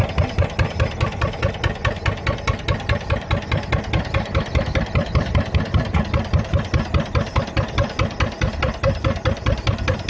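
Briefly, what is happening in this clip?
Arrow C-66 single-cylinder gas engine running at a steady speed, driving an oil-well pumping unit.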